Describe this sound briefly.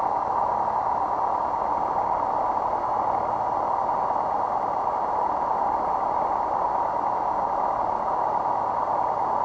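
Light aircraft's piston engine and propeller running steadily at idle on the ground, heard from inside the cockpit.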